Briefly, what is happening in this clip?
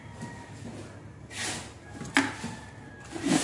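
Four short scrapes and knocks as steel rack ends and a tape measure are handled on a wooden board.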